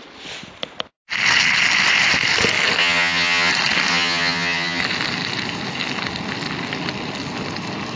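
Two brook trout sizzling in hot oil in a small pan on a camp stove. The sizzle starts suddenly about a second in, loudest at first, then slowly settles.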